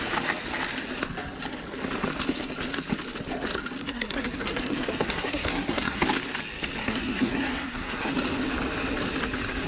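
Hardtail mountain bike descending a dry dirt trail: tyres rolling over dirt and loose stones, with the bike rattling and knocking over bumps. A steady buzz runs underneath, typical of the rear freehub clicking while the rider coasts.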